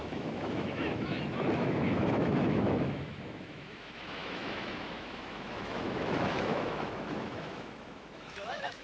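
Sea surf washing in: two long swells of rushing noise that rise and fall.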